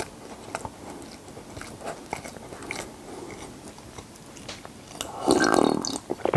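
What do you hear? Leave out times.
Close-miked chewing and crunching of ggulppang, Korean fried honey bread balls coated in sesame seeds and filled with sweet red-bean paste: many short, crisp bites and chews.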